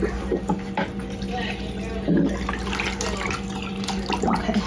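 Brine sloshing and dripping in a plastic bucket as a whole raw turkey is pushed down and turned under the liquid by hand, with a few soft knocks.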